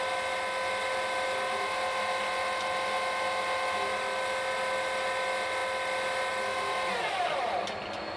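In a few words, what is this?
CNC lathe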